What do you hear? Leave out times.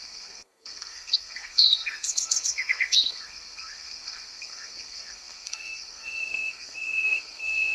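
Java sparrow calls over a steady high hiss.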